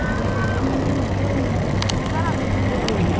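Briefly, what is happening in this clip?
C-130H Hercules with its four turboprop engines, flying low overhead on approach to land.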